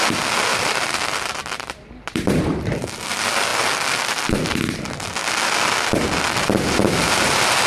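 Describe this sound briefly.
Consumer firework battery (cake) firing in sequence.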